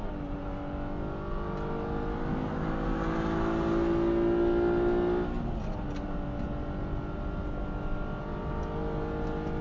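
Aston Martin One-77's 7.3-litre V12 accelerating hard, heard from inside the cabin. The engine note climbs steadily through a gear for about five seconds and is loudest near the top. The pitch drops as the six-speed single-clutch paddle-shift gearbox upshifts just after the start and again about six seconds in.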